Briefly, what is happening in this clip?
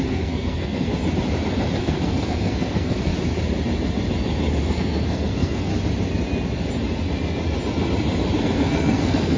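Union Pacific freight train.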